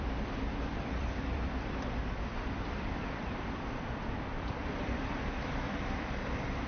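Steady, continuous noise of city road traffic, passing engines and tyres blending into one even rumble.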